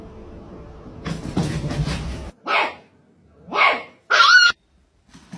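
A dog barking in a few short barks about a second apart, the last a higher, yelping bark.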